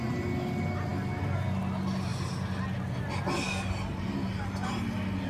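Indistinct voices over a steady low, engine-like hum.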